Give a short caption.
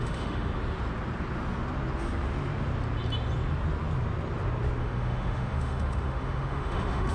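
Steady city traffic noise, a constant low rumble with no distinct events.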